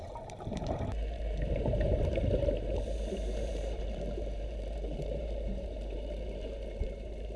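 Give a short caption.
Underwater sound through a camera housing: scuba divers breathing out through their regulators, bubbles gurgling up in surges over a muffled wash of water.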